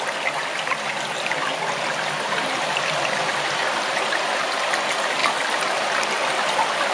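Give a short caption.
Forest stream flowing.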